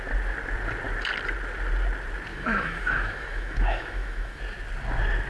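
Sloshing and squelching of mud and water as a dirt bike stuck in a muddy puddle is wrestled and tipped onto its side, with a sharp knock about a second in.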